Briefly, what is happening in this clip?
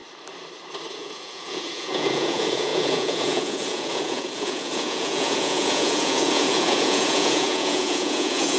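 Five-car JNR KiHa 40-series diesel multiple unit passing.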